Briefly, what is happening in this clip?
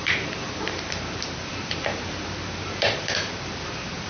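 Wii Nunchuk controller's buttons and thumbstick being pressed and worked in the hand: a dozen or so sharp plastic clicks at uneven intervals.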